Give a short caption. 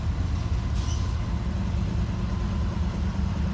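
Several Union Pacific diesel-electric locomotives passing slowly, their engines giving a steady low rumble.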